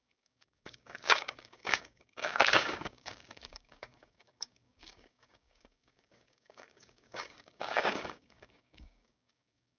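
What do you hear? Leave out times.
Panini Prizm football card packs being torn open one after another.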